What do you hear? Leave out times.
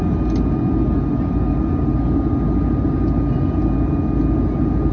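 Steady cabin drone of a Boeing 757-300 in descent, heard from a window seat beside the wing: engine and airflow noise.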